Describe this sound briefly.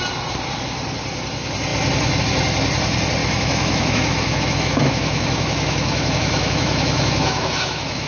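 Homemade bandsaw mill running with its blade sawing lengthwise through a teak slab, a steady drone that grows louder in stretches as the blade works under load in the wood.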